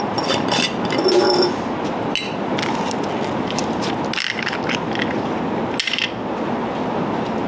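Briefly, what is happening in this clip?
Clicks and knocks of a plastic bottle being handled and its cap opened.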